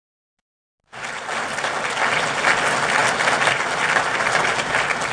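Audience applauding, starting suddenly about half a second in and easing off slightly near the end.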